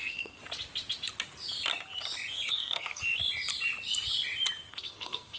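Close-up eating sounds of spicy cooked snails: squeaky sucking and wet lip clicks as the meat is picked out with a toothpick and sucked from the shells, with two sharper clicks about one and a half seconds in.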